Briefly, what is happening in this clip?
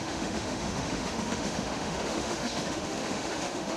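Freight train of open-top hopper cars passing close by: steel wheels running on the rails, a steady, loud noise with no let-up.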